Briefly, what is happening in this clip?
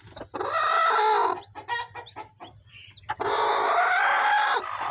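Aseel chickens clucking and calling over and over.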